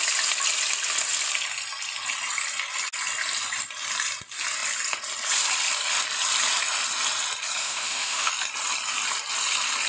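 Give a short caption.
Marinated tuna pieces frying in hot oil in a wok: a loud, steady sizzle with scattered sharp crackles as more pieces go into the oil.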